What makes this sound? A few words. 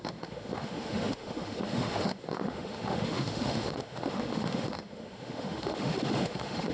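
wind noise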